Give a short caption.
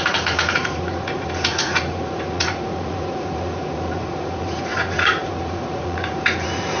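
Handling of a cordless drill/driver against wooden framing studs: scattered clicks and knocks.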